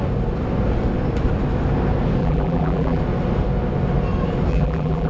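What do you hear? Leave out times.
Volvo B7TL double-decker bus's six-cylinder diesel engine running while under way, heard from the top deck with interior rattles.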